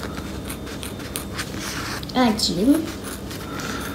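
Small scissors cutting through a leatherette (faux-leather) sheet: a run of quiet, irregular snips and rasps. A brief voice sound comes in about two and a half seconds in.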